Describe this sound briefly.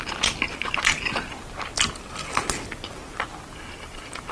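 A person biting and chewing garlic barbecue fried chicken wings: irregular crunchy bites and wet chewing clicks, in clusters with short lulls between.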